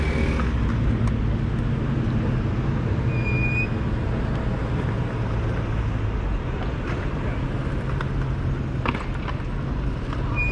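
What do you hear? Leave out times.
Road traffic on a busy city street, with cars and a pickup truck driving past.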